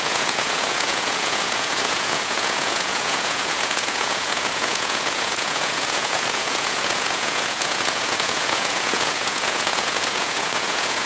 Soundscapes > Nature
24h ambiance pt-05 - 2025 04 16 06H00 - 07h38 Gergueil Greenhouse
Subject : One part out of ten of a 24h MS recording of Gergueil country side. Recorded inside a Greenhouse. Date YMD : Project starting at 20h20 on the 2025 04 15, finishing at 20h37 on the 2025 04 16. Location : Gergueil 21410, Côte-d'Or, Bourgogne-Franche-Comté. Hardware : Zoom H2n MS, Smallrig Magic-arm. At about 1m60 high. Weather : Rainy, mostly all night and day long. Processing : Trimmed added 5.1db in audacity, decoded MS by duplicating side channel and inverting the phase on right side. (No volume adjustment other than the global 5.1db).